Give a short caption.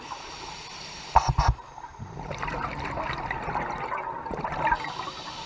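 Scuba diver's regulator breathing underwater.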